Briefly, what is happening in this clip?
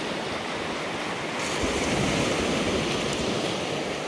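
Small ocean waves breaking and washing up a sandy beach at the water's edge.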